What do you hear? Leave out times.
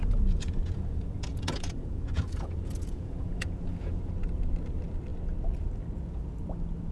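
Electric bow-mounted trolling motor humming on a bass boat.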